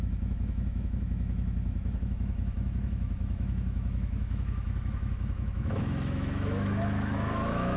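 CFMoto X8 quad's V-twin engine idling steadily, then, about six seconds in, revving up with a rising whine as the quad pulls away.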